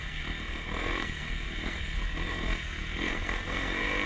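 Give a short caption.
Off-road vehicle engine running steadily under way.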